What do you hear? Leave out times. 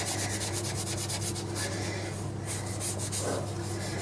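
Watercolour brush scrubbing back and forth on sketchbook paper in quick, faint rubbing strokes.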